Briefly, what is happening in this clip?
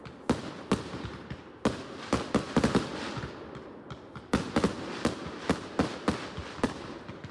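Professional aerial fireworks display bursting in rapid succession.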